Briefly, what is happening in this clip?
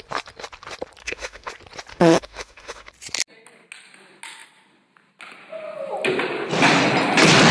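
A groundhog crunching an ice cream cone.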